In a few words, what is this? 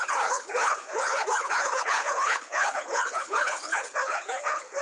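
dogs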